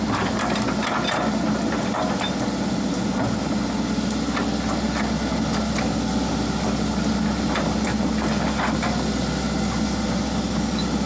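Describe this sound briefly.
Tracked excavator's diesel engine running steadily as the machine travels on its steel tracks, with scattered sharp metallic clanks from the tracks and undercarriage.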